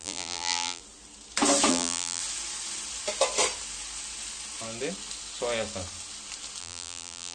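Boiled pasta tipped into a hot kadai of fried onion-tomato masala: about one and a half seconds in it hits the pan with a sudden loud sizzle that slowly dies down, with scrapes of a metal perforated skimmer against the aluminium pan.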